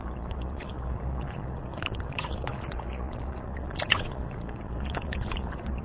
Soft river Seine flowing near the barges. It's an incredibly quiet place for Paris.